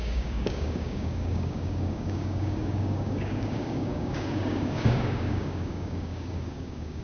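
Low steady rumble of room noise, with faint rustling and a single soft knock about four and a half seconds in as a book is put away at a lectern.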